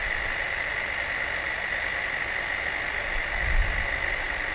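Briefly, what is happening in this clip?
Jet engines of a Boeing 737-800 running at taxi power.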